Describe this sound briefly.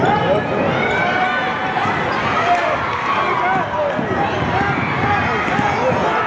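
Live sound of a basketball game, fairly faint: a ball bouncing on the hardwood court amid scattered shouts and voices from players and spectators.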